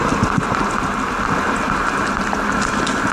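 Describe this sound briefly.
Underwater ambient noise picked up by the camera.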